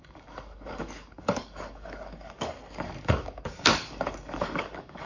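Cardboard toy box being opened by hand: a paper insert and cardboard flaps rustling, with a few sharp taps and knocks.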